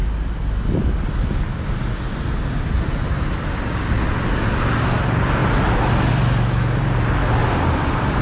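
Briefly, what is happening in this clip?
Road traffic with heavy diesel trucks passing: a steady rumble of engines and tyres.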